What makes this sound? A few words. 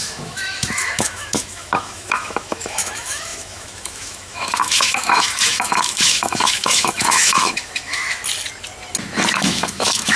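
crow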